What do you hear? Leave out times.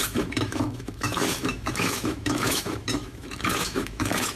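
Inflated slime covered in metal foil leaf being pressed and squeezed by hand: a dense, irregular run of crackling, popping and foil crinkling.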